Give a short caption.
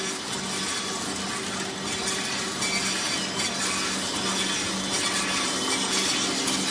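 Wood twin-chopstick shaping machine running: a steady electric motor hum under the hiss and rattle of wood being cut and shaped by its rollers and cutters.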